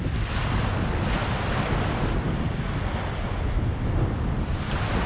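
Wind buffeting the microphone in gusts, over the steady wash of waves breaking on the shore.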